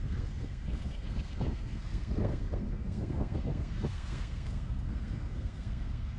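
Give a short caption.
Tractor engine running, heard from inside the cab, with a steady low hum.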